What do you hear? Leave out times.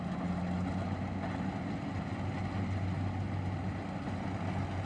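Kubota DC70 Plus combine harvester's diesel engine and threshing machinery running steadily as it cuts rice, a constant deep hum with a noisy mechanical layer above it.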